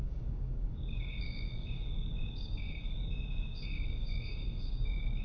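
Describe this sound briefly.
Crickets chirping at night: a steady high trill with shorter chirps coming and going over a low hiss, after a brief moment of silence.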